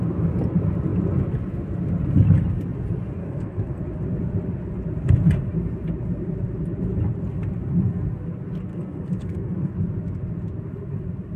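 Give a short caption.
Steady low road and engine rumble heard inside a car cabin driving at highway speed, with a few short thumps along the way.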